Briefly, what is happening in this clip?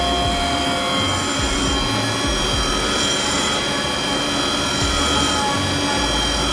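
Automatic CNC engraving machine running, machining small metal spectacle-frame parts: a steady high whine over a dense mechanical noise with an uneven low rumble.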